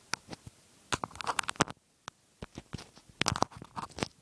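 Handling noise from an iPod touch being turned by hand: clicks, taps and scraping of fingers on the device, in two bursts about a second long with a few single clicks between.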